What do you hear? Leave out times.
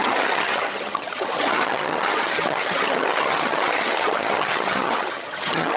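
Waves washing in.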